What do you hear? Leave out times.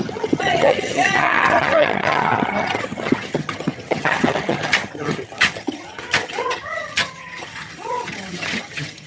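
Indistinct voices talking, mixed with frequent short crackles and rustles of dry reeds being trodden and pushed through.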